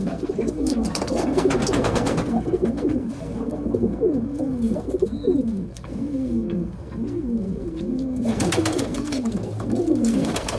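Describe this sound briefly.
Several domestic pigeons of the Pakistani flying breed cooing continuously, many overlapping rising-and-falling coos repeating back to back. A few short spells of rustling come in between.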